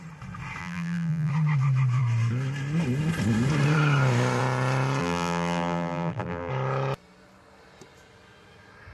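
Rally car engine passing at speed. It revs up, eases off briefly about two and a half seconds in, then pulls hard again with a rising note, and cuts off suddenly about two-thirds of the way through.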